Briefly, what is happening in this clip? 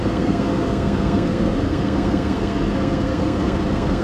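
Front-loading tumble dryer running: a steady whirring hum from its motor and fan.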